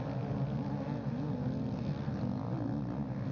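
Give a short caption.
Several motocross bikes racing on a dirt track, their engines revving over one another with the pitch repeatedly rising and falling as the riders work the throttle.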